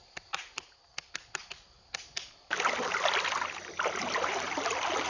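A quick series of sharp slaps, about four or five a second, from a hand patting a bare belly. About two and a half seconds in, this gives way abruptly to continuous splashing and sloshing of water churned by a hand, which stops just before the end.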